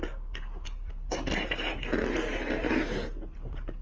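Slurping and sucking of beef bone marrow straight from the cut end of a bone, a noisy wet sound of about two seconds starting near the middle. Before it, small clicks and scrapes of a metal spoon scooping marrow out of the bone.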